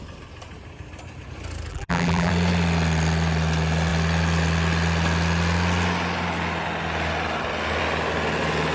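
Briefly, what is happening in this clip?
Diesel engines running steadily, in three stretches split by sudden cuts. First the JCB 3DX backhoe loader and tractors run at the loading spot.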